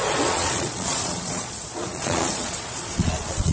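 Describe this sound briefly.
Water spraying from a garden hose nozzle onto a car's body.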